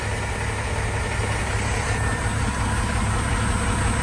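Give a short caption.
1989 12-valve Cummins 5.9-litre inline-six diesel idling steadily.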